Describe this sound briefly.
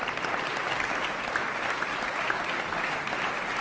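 Audience applauding.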